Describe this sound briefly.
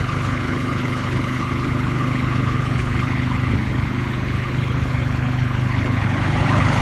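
An engine running steadily at an even idle.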